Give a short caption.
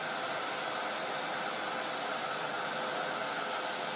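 Vacuum cleaner running steadily while its floor nozzle is drawn over a cat's fur: a loud rush of air with a steady high whine on top.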